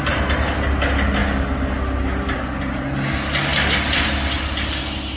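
Tractor engine running steadily as it drives along, towing a water tank trailer; a low, even drone that eases off toward the end.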